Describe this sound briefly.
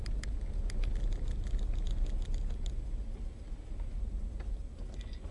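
Car on the road: a steady low rumble of engine and road noise with a few faint ticks.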